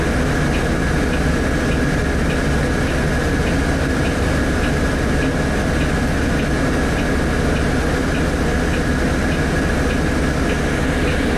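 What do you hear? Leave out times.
Volvo B8RLE bus's six-cylinder diesel engine running steadily, heard from inside the bus.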